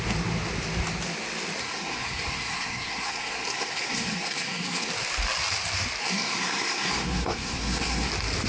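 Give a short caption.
Plastic packaging crinkling and crackling as black bubble wrap is pulled off a clear inflated air-column bag.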